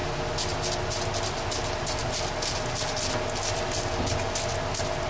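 Plastic bubble wrap crinkling in short, irregular clicks, a few a second, as gloved fingers press it down onto soap in a silicone mold, over a faint steady hum.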